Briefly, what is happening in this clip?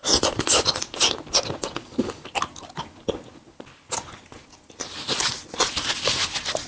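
Close-miked mouth sounds of eating a fruit-filled wax candy: biting and wet chewing in scattered short clicks and crackles, with brief quiet pauses.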